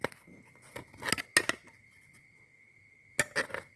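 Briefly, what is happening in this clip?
Perforated metal construction-kit plates and screws clicking and clinking as they are handled and fitted together.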